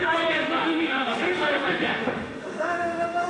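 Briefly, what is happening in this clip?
Men's voices shouting from cageside, coaches calling instructions to the fighters, in long raised calls heard below the level of the commentary.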